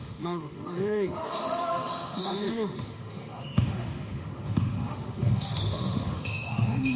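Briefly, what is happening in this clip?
Basketball game on a hardwood gym floor: the ball bouncing, sneakers squeaking in short chirps, and indistinct players' voices, all echoing in a large gymnasium.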